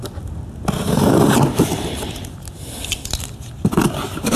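Packing tape on a small cardboard box being slit and torn open, with a rasping tear about half a second in. A single sharp click follows, then the cardboard flaps rustle as they are pulled open.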